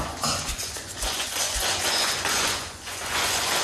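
A clear plastic packaging bag crinkling as it is handled and cut open with kitchen scissors, in several short rustling bursts.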